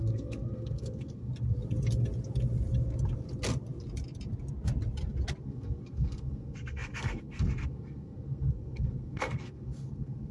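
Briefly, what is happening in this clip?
A car's engine and road noise heard from inside the cabin while driving.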